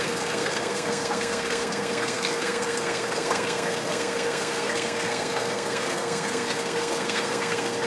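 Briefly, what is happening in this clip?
Heavy rain falling steadily, with water splashing and running from leaky gutters, over a steady hum.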